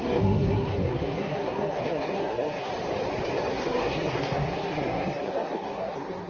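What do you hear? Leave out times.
A freight train approaching and passing close by.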